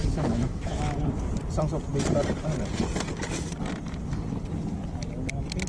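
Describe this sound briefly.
A boat motor running with a steady low hum, with people talking in the background and scattered light clicks.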